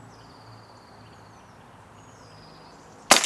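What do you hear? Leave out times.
A single shot from a Walther RM8 pre-charged pneumatic air rifle.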